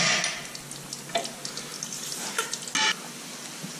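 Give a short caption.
Metal tools and parts clinking and knocking against each other.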